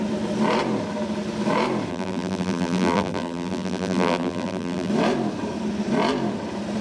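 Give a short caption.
Aprilia MotoGP race bike's V4 engine running on its stands.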